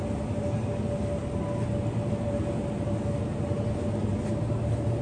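Steady low hum and rumble of a supermarket's refrigerated display cases and ventilation, with a thin steady tone above it.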